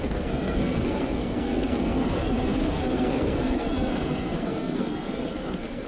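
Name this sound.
bicycle riding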